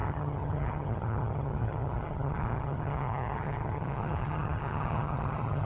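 Small single-engine propeller plane climbing out after takeoff, its engine and propeller giving a steady drone.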